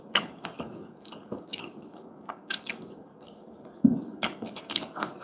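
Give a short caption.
Close-miked chewing with many irregular, sharp crunches of crispy fried pork skin being bitten and chewed.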